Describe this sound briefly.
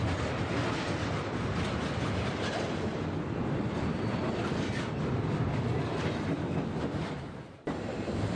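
Norfolk Southern double-stack intermodal freight train passing close by: a steady loud rumble of steel wheels on the rails with clacks as the well cars roll over the track.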